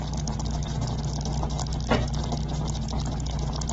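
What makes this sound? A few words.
room tone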